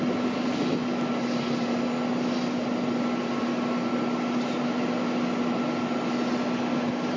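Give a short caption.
Fire engine's engine and pump running with a steady drone and constant low hum, under an even rushing hiss of hose spray hitting the burning bus.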